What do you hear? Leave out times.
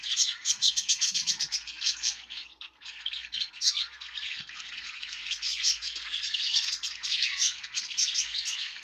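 Budgerigar chattering and warbling continuously, a dense run of quick clicks and chirps.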